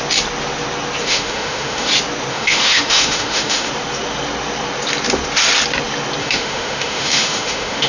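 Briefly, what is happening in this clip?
Kitchen knife scraping and tapping along a split conger eel fillet on a wooden cutting board: irregular short scrapes and clicks as the blood line is cleaned off.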